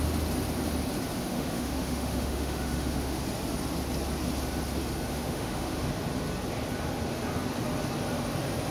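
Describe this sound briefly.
Steady drone of industrial machinery on a film-converting factory floor.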